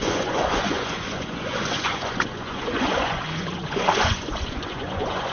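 Small waves lapping on a gravel lakeshore, washing in about every two seconds, with a few faint clicks.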